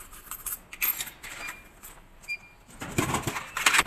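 Drink vending machine in use: scattered coin and button clicks with a couple of very short high beeps, then a louder clattering thud about three seconds in.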